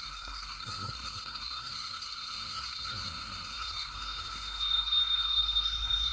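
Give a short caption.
Geiger counter held against pitchblende uranium ore, counting so fast that its clicks merge into a continuous hissing buzz: a very high count rate, over 500,000 counts per minute.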